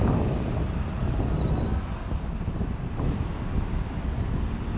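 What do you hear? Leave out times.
Street traffic with wind buffeting the microphone, a dense low rumble throughout.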